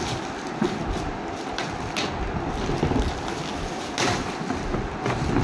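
Shiny foil gift wrap crinkling and rustling as it is torn off a boxed toy, with a few sharp crackles, the loudest a little past three and a half seconds in.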